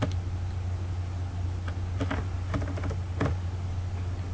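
Laptop keyboard being typed on in short, scattered keystrokes, with one louder key press about three and a half seconds in, over a low steady hum.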